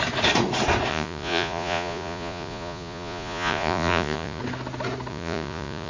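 Scattered light scratching and rustling, heaviest in the first second and a half and again about four seconds in, over a faint steady low hum.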